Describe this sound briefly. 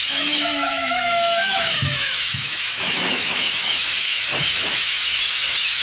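A flock of parakeets screeching continuously in a tree, a dense high chatter.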